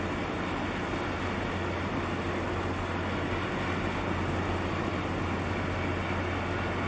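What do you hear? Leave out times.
Steady low drone of ship engines, a harbour tug working against the hull of a large container ship, over a constant rushing noise.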